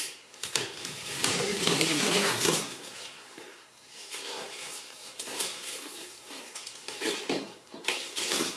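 A cardboard box being cut open along its tape with a utility knife and its flaps pulled back: a run of scraping and rustling of cardboard, loudest about one and a half seconds in, then shorter rustles as the flaps are folded.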